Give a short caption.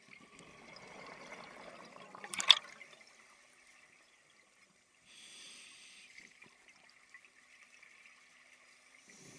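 Scuba diver breathing through a regulator underwater.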